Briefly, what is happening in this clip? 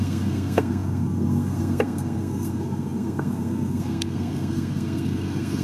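Large kitchen knife slicing garlic cloves on a round wooden chopping block.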